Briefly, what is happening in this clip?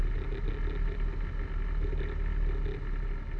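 ATV engine running as the quad climbs a rough trail, its loudness rising and falling with the throttle. A few sharp knocks come from the machine jolting over rocks and roots.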